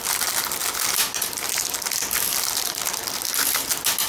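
Small clear plastic bag crinkling as it is handled in the fingers, a dense run of sharp crackles.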